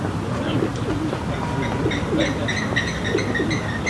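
Birds calling: a run of short, high chirps repeated several times a second, starting about halfway through.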